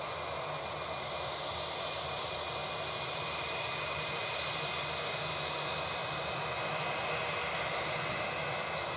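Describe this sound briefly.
Airbus A321-231's IAE V2500 turbofan engines at taxi thrust.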